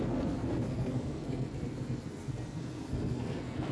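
Heavy monsoon downpour, a dense steady rush of rain under a low rumble of thunder that swells at the start and again about three seconds in.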